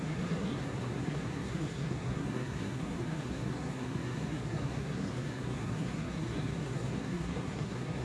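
A steady, low engine rumble, like an engine idling, with no change in pitch or level.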